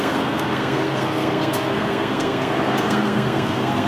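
Steady street traffic noise, with the low hum of vehicle engines running.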